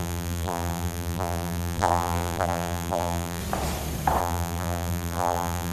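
Slow, even footsteps on a hard floor, a little under two steps a second, each with a short ring in the room, over a faint steady hum.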